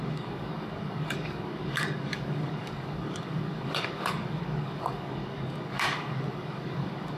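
Sharp plastic clicks and snaps from a clear Griffin Survivor + Catalyst waterproof iPhone case being worked by hand, its latches and parts clicking about six times at uneven intervals, the loudest about five and a half seconds in. A steady low hum runs underneath.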